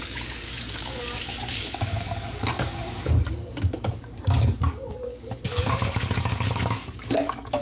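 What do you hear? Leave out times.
Kitchen tap running into a stainless steel sink as a blender jar is rinsed.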